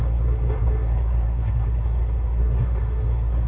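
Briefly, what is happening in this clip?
Railway train running at steady speed: a loud, steady low drone with scattered sharp clicks and knocks from the wheels and track.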